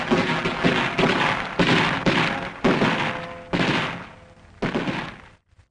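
Small-arms gunfire from an infantry patrol: a run of shots, about two a second, each with a long echoing tail. The shots thin out and stop about five seconds in.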